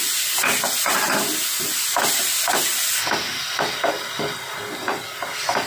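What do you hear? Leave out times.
Milk cream (malai) sizzling as it hits a hot pan of roasted sesame seeds, while a wooden spatula stirs it in, knocking and scraping against the pan at an irregular pace.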